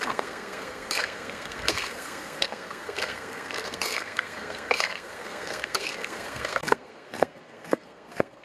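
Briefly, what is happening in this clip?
A metal spatula scrapes and clatters against a wok as whole field crabs in their shells are stir-fried, over a steady hiss.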